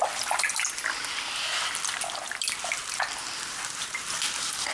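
Green Rit dye bath dripping and trickling back into a plastic tub as a wet shirt is dipped in and lifted out, many small drips scattered throughout.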